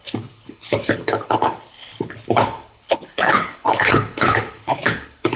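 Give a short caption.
Speed Stacks plastic sport-stacking cups clattering rapidly as a cycle sequence is stacked up and down, a fast run of clacks and taps.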